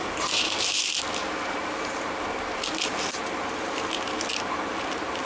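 Scattered light clicks and clinks over a faint steady hiss, around an empty aluminium kadhai heating on a gas stove.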